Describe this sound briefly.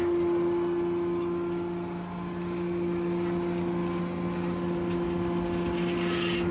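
Circle sawmill running.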